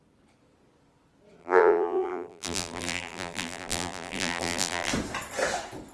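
A dog gives one short whine. Then a sliding glass patio door rattles and scrapes in its track for several seconds as the dog paws and noses it open.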